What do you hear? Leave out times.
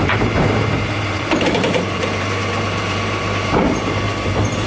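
Garbage truck engine idling steadily, with scattered clunks and rattles.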